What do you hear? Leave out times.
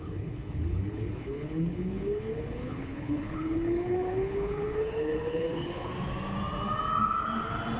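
Siemens VAL 208 rubber-tyred automatic metro train pulling away from a standstill.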